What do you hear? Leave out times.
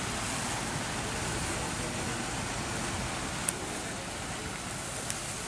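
Steady rushing of fountain jets splashing into their stone basins, mixed with a distant murmur of a crowd.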